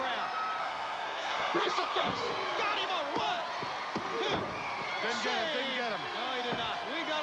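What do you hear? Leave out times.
Wrestlers' bodies and feet hitting the ring mat, several sharp impacts scattered through, over a shouting, cheering arena crowd.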